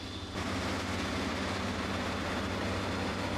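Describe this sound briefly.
Fendt Favorit 818 tractor's MAN six-cylinder turbocharged diesel running under load, pulling a four-furrow plough.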